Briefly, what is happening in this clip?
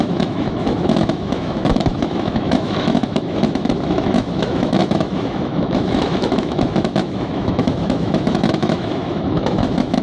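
Aerial fireworks display.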